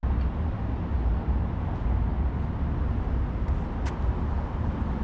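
Steady low rumbling background noise, like a running machine or distant traffic, that cuts in abruptly after a brief silence, with a single sharp click about three and a half seconds in as the aluminium folding handle is worked by hand.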